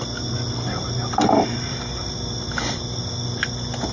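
Steady trilling of night insects with a low hum beneath. About one and a half seconds in comes one short, loud pitched sound.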